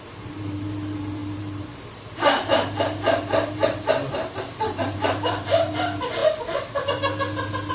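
A woman laughing hard in rapid fits from about two seconds in until shortly before the end, over a low hum that switches on and off every second or two.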